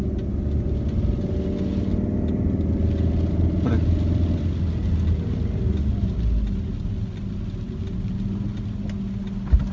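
Car engine and road noise heard from inside the cabin while driving: a steady low hum that starts abruptly at a cut and eases off slightly in the second half, with a single short click about three and a half seconds in.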